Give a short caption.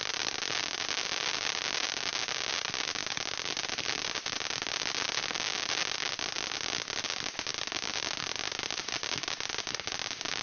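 Zeus Fireworks Mystic Fountain ground fountain burning steadily: a continuous hiss of spraying sparks with dense crackling throughout.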